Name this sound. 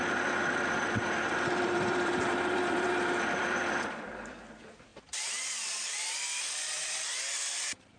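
milling machine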